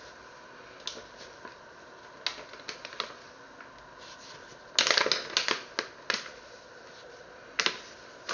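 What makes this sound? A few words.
paper bag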